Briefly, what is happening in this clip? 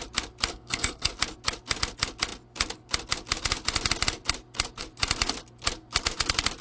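Typewriter keys clacking in quick, irregular runs of keystrokes with short pauses between them.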